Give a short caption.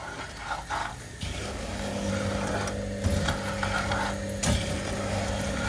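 A wooden spoon stirring almonds and hazelnuts in a nonstick frying pan, scraping and rattling through sugar that has crystallized to a dry, sandy coating.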